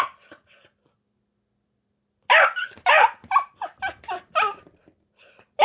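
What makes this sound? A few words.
dog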